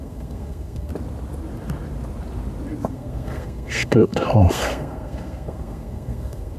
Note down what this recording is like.
Close to the entrance of the cemetary, the memorial is a circle of stones each bearing the name a concentration camps.